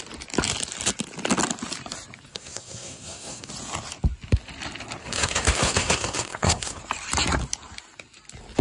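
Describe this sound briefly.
Clear plastic comic book bags crinkling and rustling as comics are handled.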